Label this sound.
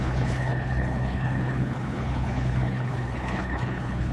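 boat engine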